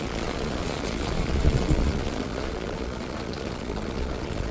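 Steady rain falling on a wet paved street, with a low rumble underneath that swells slightly about two seconds in.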